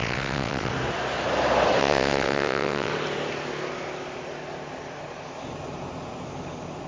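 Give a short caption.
A motor vehicle passing.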